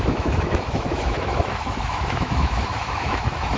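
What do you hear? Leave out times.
Running noise of a moving passenger train, a steady rumble.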